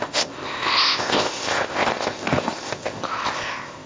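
Handling noise: rustling and a string of sharp clicks and knocks as the camera is moved.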